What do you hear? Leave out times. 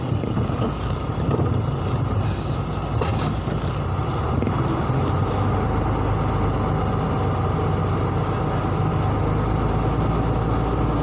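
Cargo truck's diesel engine running steadily while driving, heard from inside the cab.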